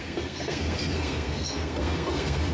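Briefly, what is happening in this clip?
A moving passenger train heard from on board, with the wheels clattering steadily over the rail joints under a continuous rumble.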